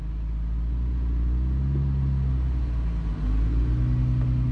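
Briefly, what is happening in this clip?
Jeep Wrangler engine running at low revs with a deep rumble.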